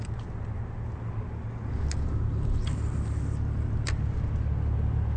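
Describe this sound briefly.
Wind rumbling on the microphone, low and steady.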